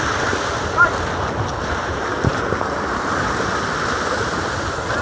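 Steady rush of wind and choppy open-sea waves, with wind buffeting the microphone. Two short high chirps sound near the start and about half a second in.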